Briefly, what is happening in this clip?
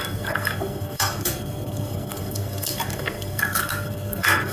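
Raw eggs being cracked against metal hand-mixer beaters and dropped into a plastic mixing bowl: several sharp cracks and taps.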